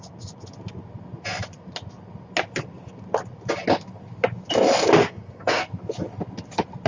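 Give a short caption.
Small cardboard hockey-puck boxes being handled on a tabletop: scattered knocks and taps as boxes are picked up and set down.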